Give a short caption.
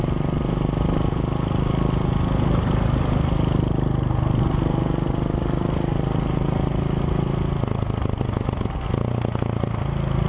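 Motorcycle engine running steadily under way, recorded from the rider's helmet camera.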